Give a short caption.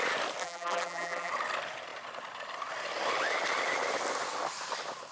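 RLAARLO 1/14 scale brushless 4WD RC buggy driving fast on gravel: about five bursts of high-pitched motor whine that rises and falls with the throttle, with tyres crunching and scattering gravel, separated by quieter lulls.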